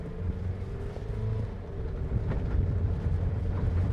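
Toyota Rush GR Sport driving over a rough, potholed gravel road: a dense low rumble of engine, tyres and suspension, growing louder as it picks up speed.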